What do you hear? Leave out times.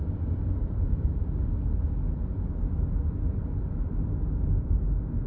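Steady low rumble of a car driving at speed on an expressway: tyre and road noise with engine hum.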